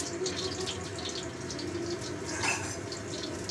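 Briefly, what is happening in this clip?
A few pieces of garlic sizzling in oil in a stainless-steel wok, a steady hiss with fine crackles.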